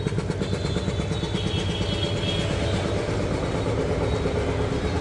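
A 5 HP double-piston air compressor, belt-driven by a single-phase electric motor, running with a steady, fast, even pumping chug.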